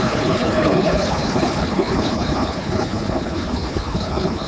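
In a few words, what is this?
ambience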